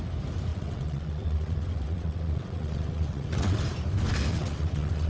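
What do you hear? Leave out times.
Transit bus running on the road, heard from inside near the front: a steady low engine drone with road noise, its pitch shifting as the bus changes speed.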